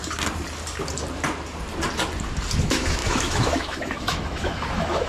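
Sea water sloshing and lapping around a kayak and against the rocks, with scattered short, sharp splashes and drips.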